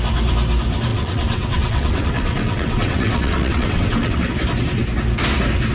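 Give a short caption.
Pencil shading on paper over a hard board: a faint, continuous scratching of the graphite as it is stroked back and forth with light pressure.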